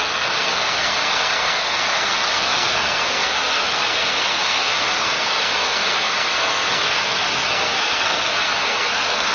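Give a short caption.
Steady rushing hiss of air on a Boeing 787-9 flight deck in flight: slipstream and air-conditioning noise, even throughout.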